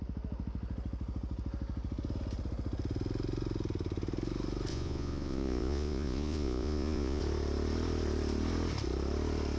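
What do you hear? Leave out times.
Dirt bike engines running while being ridden off-road, the engine note rising and falling with the throttle.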